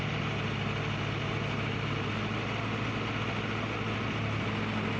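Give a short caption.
Heavy diesel engines of a JCB 3DX backhoe loader and a tipper truck running steadily while the truck works its way out of soft ground.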